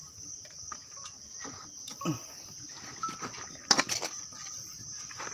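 Crickets chirring steadily, with a single sharp knock about four seconds in.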